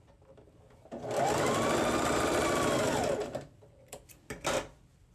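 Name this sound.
sewing machine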